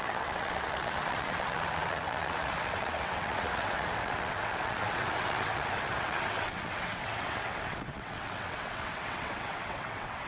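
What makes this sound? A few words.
airport traffic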